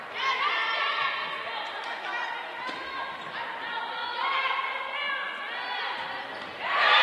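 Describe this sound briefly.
Indoor volleyball rally: the ball being hit back and forth amid players' calls, with gym echo.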